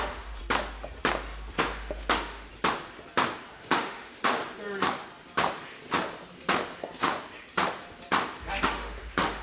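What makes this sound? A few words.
battle rope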